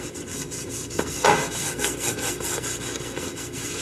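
Sponge scrubbing a metal stove drip pan wet with oven cleaner, a run of short rubbing scrapes loosening baked-on grime, with one sharp knock about one and a half seconds in.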